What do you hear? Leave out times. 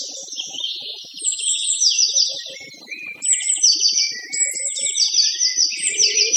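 Birdsong: many short, high, rapid trills and chirps repeating throughout, with softer, lower calls underneath.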